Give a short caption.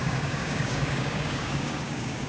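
Toyota Tacoma pickup's engine running, a steady low hum with no change in pitch.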